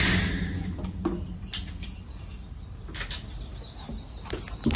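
The echoing tail of a .45-calibre black powder pistol shot, dying away over about a second under a concrete-block range shelter. After it come a few faint clicks and faint bird chirps.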